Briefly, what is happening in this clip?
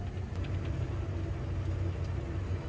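Claas Lexion combine harvester running under load while cutting wheat, heard from inside the cab as a steady, deep engine drone.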